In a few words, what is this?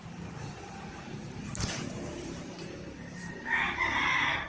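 squeaky toy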